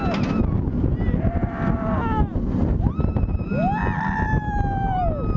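Riders on a high-speed roller coaster whooping and screaming in several long, rising-and-falling cries, the loudest about four seconds in, over heavy wind rumble on the microphone.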